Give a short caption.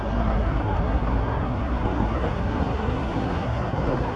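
Steady traffic noise from a highway interchange, a continuous even rush of passing vehicles with a few brief louder swells later on.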